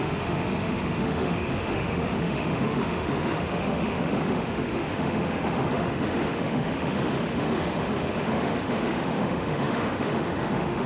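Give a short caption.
JR West 225-series and 223-series electric multiple unit pulling out and accelerating, its traction motors giving several whines that climb slowly in pitch, over the rumble and clatter of wheels on the rails as the cars pass.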